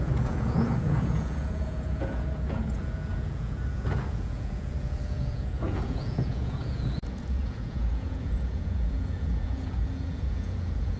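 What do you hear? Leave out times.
Steady low rumble of a moving vehicle, with a few scattered knocks and rattles.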